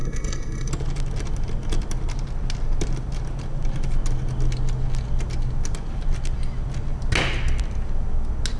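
Small light clicks and ticks of a precision screwdriver driving a tiny set screw back into a Canon Dial 35's clockwork film-advance motor, with one sharper click about seven and a half seconds in. A low steady hum runs underneath.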